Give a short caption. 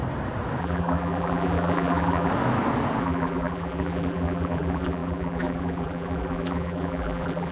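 Street traffic: cars passing one after another, the noise swelling and fading several times over a steady engine hum, with a few sharp clicks.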